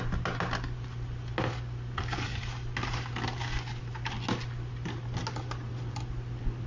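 Thin clear plastic food tub being handled and tipped over a plastic bowl, giving quick irregular clicks and crinkles, over a steady low hum.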